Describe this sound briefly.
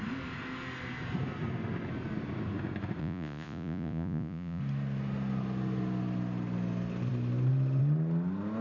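BMW M2's turbocharged straight-six accelerating hard.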